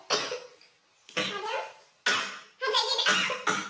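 A young woman coughing hard, about five harsh coughs in quick succession, breaking into laughter near the end.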